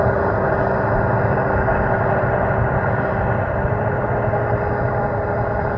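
Electric motor of a Traxxas M41 Widebody RC catamaran running at speed on the water, a steady hum with a few steady tones over a rushing noise.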